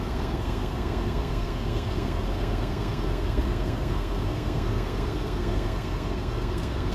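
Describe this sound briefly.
Sauce simmering steadily in a stainless steel frying pan on an induction cooktop.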